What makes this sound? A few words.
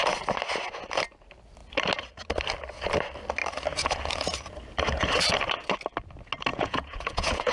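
handling noise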